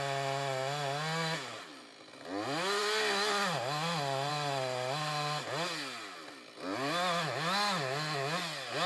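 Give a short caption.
Two-stroke chainsaw revving up and down.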